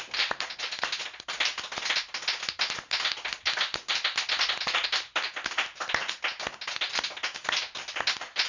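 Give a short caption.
Several people clapping their hands, a dense, irregular patter of claps like applause from a small crowd, going on steadily.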